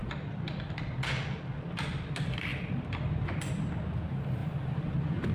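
Adjustable wrenches clicking and tapping against a brass flare nut on an air conditioner's copper refrigerant line as they are set to loosen the joint, so the suspect flare on a leaking connection can be checked. There are a handful of sharp clicks, the loudest about a second in, over a steady low hum.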